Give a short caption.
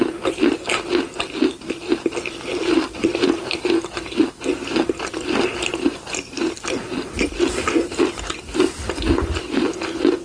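Close-up chewing and crunching of dry baked clay from miniature terracotta pots, dense rapid crunchy bites throughout.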